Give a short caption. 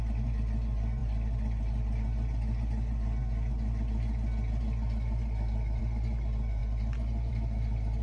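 Foxbody Mustang's stock 5.0 HO V8, fitted with an E-303 camshaft, idling steadily at the exhaust outlet.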